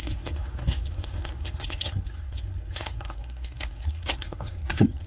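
Pokémon trading cards being flipped through by hand, one card at a time moved to the back of the stack, giving irregular light clicks and snaps, several a second, like typing.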